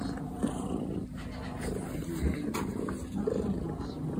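Calico cat purring, a faint, steady rumble with a few soft clicks over it.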